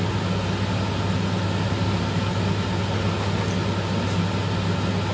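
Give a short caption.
Steady machine hum: a constant low drone with an even hiss over it, unchanging throughout.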